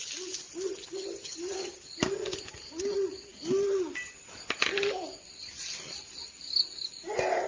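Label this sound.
bird hoots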